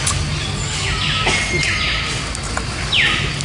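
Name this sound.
animal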